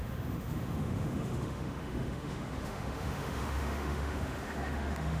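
Street traffic noise: a steady rumble of road vehicles, with a deeper engine drone coming in about three seconds in.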